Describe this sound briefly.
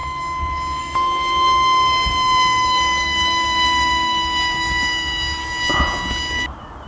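Radio-controlled model aeroplane's motor and propeller whining steadily overhead.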